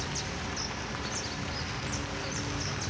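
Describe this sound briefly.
Small birds chirping.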